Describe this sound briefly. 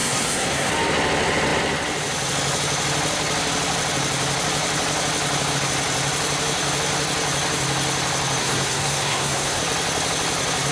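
Band sawmill running, its blade cutting lengthwise through a teak log with a steady mechanical drone.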